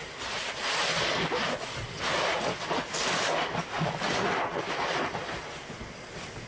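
Two sudsy sponges squeezed repeatedly in rubber-gloved hands, each squeeze a wet, crackling squelch as foam is pressed out of them; about five squeezes, roughly a second apart.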